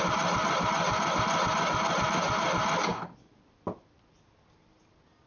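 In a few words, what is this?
outboard motor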